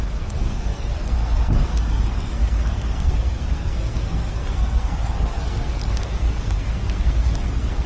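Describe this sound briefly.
Steady rain falling on wet gravel and puddles, with scattered single drop clicks over a constant low rumble.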